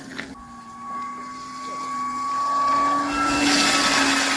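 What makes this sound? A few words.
hydrofoil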